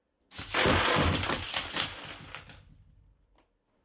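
A LEGO tower of spring-loaded shooters breaking apart when a five-pound dumbbell is dropped on its triggers: a sudden crash about half a second in, then a long clatter of plastic bricks and launched pieces hitting the wooden floor, which dies away over about two seconds. One last small click comes near the end.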